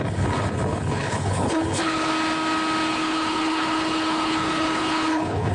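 Train horn sounding one long steady blast of about three and a half seconds, starting about two seconds in and cutting off sharply. It is set between the loud rumble of the moving train.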